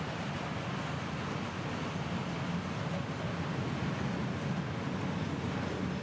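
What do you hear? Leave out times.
A long freight train of open-top wagons rolling past, the steady noise of its wheels running on the rails.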